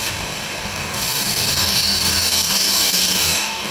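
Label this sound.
wood lathe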